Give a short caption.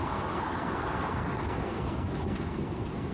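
Steady rush of wind and road noise riding in the back of a pickup truck moving at highway speed, with a heavy low rumble.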